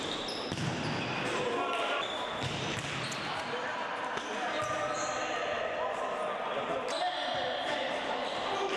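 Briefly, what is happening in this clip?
Futsal ball being kicked and bouncing on a hard sports-hall floor, with players calling out to each other, all echoing in a large hall.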